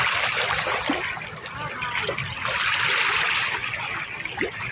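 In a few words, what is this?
water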